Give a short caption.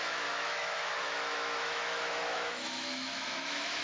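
Diesel pickup engine running flat out on a chassis dyno as it fails and bursts into flames: a loud, steady high-rev roar whose pitch wavers slightly.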